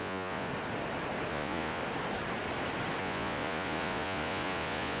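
Small ocean waves breaking and washing up onto a sandy beach, a steady hiss of surf.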